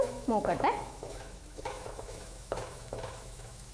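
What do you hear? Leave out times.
Dried fish, shallots and curry leaves sizzling in oil in a black pan while a wooden spatula stirs and scrapes them round.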